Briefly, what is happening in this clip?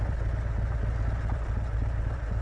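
Harley-Davidson touring motorcycle riding on a gravel road, heard through a helmet-mounted mic: a loud, steady low rumble of engine and wind, with road noise from the tyres on the dirt.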